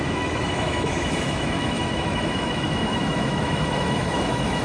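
Train at a railway station: a steady running noise with a steady high whine over it, and a single sharp knock about a second in.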